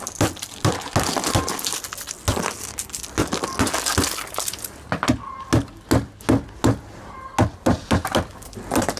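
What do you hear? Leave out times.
Metal pliers striking and chipping a thick ice crust off a motorcycle, giving fast, irregular sharp cracks and clinks as pieces of ice break away, with brief pauses.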